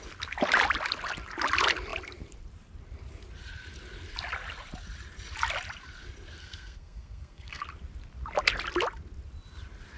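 Shallow water sloshing and splashing around a wading angler's legs, in about six short irregular bursts.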